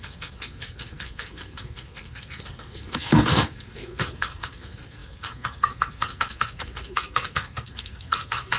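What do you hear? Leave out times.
Chip brush pouncing a thick chalk paint and baking soda mix onto a lamp body: rapid, faint dabbing taps, with a few louder knocks.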